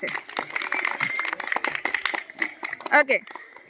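A group of children clapping their hands together: a quick, irregular patter of claps that thins out and dies away after about three seconds.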